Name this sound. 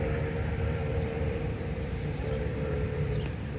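engine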